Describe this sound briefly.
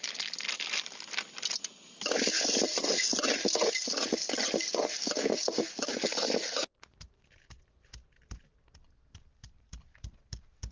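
Peppercorns, cumin and fennel seeds dry-roasting in an aluminium kadai, rattling and scraping under a metal spatula.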